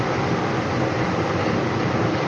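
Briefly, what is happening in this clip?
Kitchen exhaust fan running with a steady, loud rush, with a few light clicks and taps of utensils at the pan.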